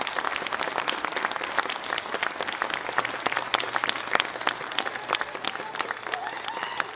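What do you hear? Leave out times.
Audience applauding.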